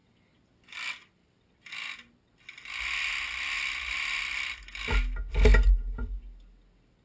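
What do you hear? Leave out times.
Wrench and metal pipe fittings clinking and rattling during work on well-pump plumbing.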